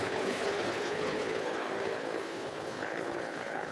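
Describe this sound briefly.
Steady rush of a waterfall and the stream below it, with a steady hum mixed in underneath.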